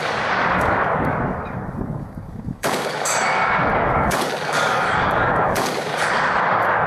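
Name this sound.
rifle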